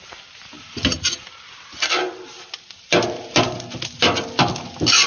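Cookware clattering: a run of knocks and scrapes, some with a short metallic ring, starting about a second in and coming thicker and louder towards the end.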